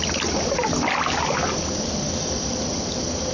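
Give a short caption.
Kayak paddle strokes dipping and splashing in calm river water.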